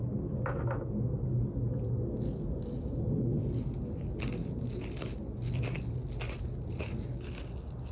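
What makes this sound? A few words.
pepper mill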